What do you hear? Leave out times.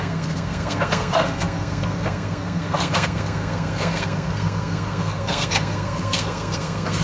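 Metal knife and fork clinking and scraping against a stainless steel pot while cabbage leaves are loosened in boiling water, a few sharp knocks among them.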